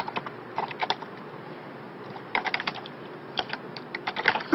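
Computer keyboard typing: faint keystroke clicks in several short runs with pauses between them, a burst at the start, another about a second in, then more from two and a half seconds on, thickest near the end.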